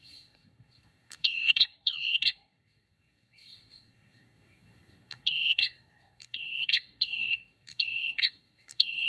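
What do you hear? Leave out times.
A caged prenjak calling: loud, sharp, hooked chip notes, mostly in pairs and short clusters with pauses between.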